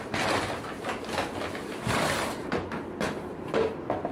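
Brown kraft paper wrapping being torn open and rustled as a cardboard box is pulled out, with a few sharp knocks near the end as the box is handled on a wooden table.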